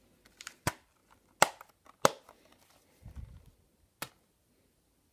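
A metal Blu-ray steelbook case being closed and handled: several sharp clicks and snaps, with a soft low thump about three and a half seconds in.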